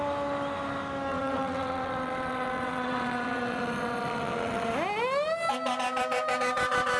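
Fire engine siren on a 2017 Pierce Enforcer pumper, its pitch sliding slowly downward, then sweeping sharply back up about four and a half seconds in. A fast pulsing siren sound then runs over the steady tone.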